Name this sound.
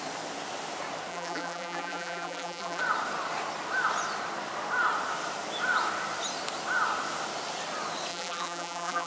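crow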